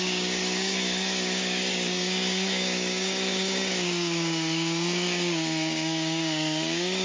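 Two-stroke chainsaw held at full throttle, cutting into a pine trunk. Its pitch sags a little about halfway through and picks back up near the end.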